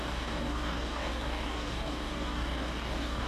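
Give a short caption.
Ranger gyrocopter's pusher engine and propeller running steadily at low taxi power.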